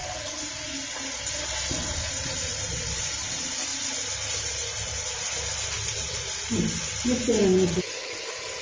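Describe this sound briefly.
Raw basmati rice frying in oil in an aluminium pressure cooker: a steady sizzle.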